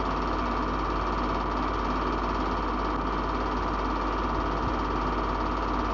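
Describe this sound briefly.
Film projector mechanism running steadily: an even, fast mechanical clatter over a low hum and hiss.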